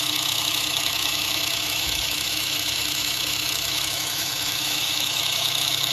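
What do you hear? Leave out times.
Small electric gear motor running steadily, its gear train whirring with a constant high-pitched whine as the output arm slowly turns.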